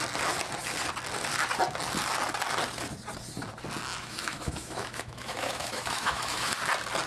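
Inflated 360 latex modeling balloon squeaking and rubbing under the hands as it is twisted into a bubble and a pair of pinch twists, a continuous crinkly rubbing with many small squeaks.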